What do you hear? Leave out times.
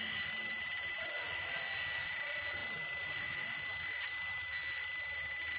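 Fiber laser marking machine marking a copper plate.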